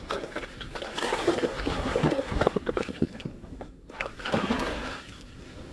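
Water sloshing and splashing in uneven surges, with a few sharp clicks.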